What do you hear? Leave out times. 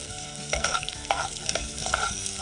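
Chopped garlic sizzling in hot cooking oil in a pot while a metal spoon stirs it. The spoon makes repeated irregular clicks and scrapes against the pot.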